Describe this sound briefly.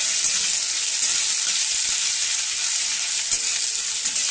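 Sliced onions sizzling in hot mustard oil in a metal kadai, with a metal spatula clicking and scraping against the pan as they are stirred.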